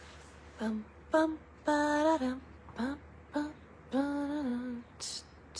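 A woman humming a wordless tune to herself: several short notes and two longer held ones, ending in a brief laugh.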